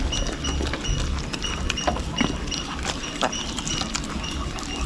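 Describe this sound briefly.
Young goats eating banana peels from a hand at a wooden slatted pen: rustling and chewing with a few sharp knocks.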